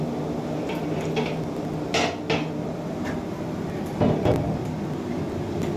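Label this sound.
ladle and pot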